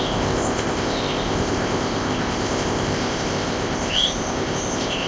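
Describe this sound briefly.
Steady background noise of an outdoor ambience with small birds chirping.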